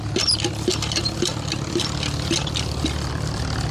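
Footsteps in strap sandals on a concrete path, a short slap at each step, coming a little slower near the end. Under them runs the steady low hum of an engine.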